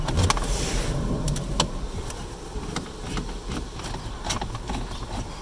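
A few faint, scattered clicks and ticks of a hand screwdriver backing out the 7 mm screws that hold a truck's factory stereo in the dash.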